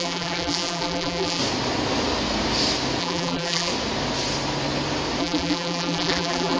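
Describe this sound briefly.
Paint spray rig running steadily, its spray gun hissing in short bursts as the trigger is pulled again and again.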